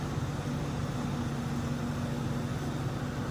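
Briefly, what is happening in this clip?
Large Hitachi mining excavator's diesel engine running steadily under load while it digs and swings, a constant low engine drone with no pauses.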